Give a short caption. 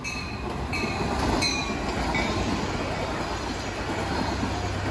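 A Caltrain commuter train passing at speed.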